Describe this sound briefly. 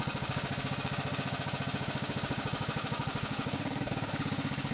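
Yamaha F6 6 hp four-stroke single-cylinder outboard running with a steady, rapid pulsing beat.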